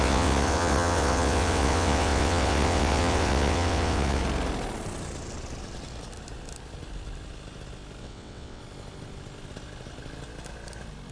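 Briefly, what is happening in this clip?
Paramotor engine and propeller running under power.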